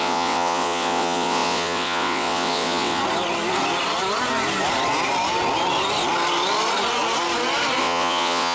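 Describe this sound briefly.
A pack of 1:5-scale petrol RC off-road trucks racing: several small two-stroke engines revving up and down over one another, their pitch constantly rising and falling.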